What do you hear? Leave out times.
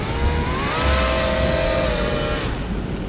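Radio-controlled four-motor airboat.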